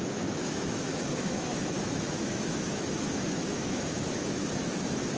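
Steady rush of whitewater from river rapids, an even, unbroken noise.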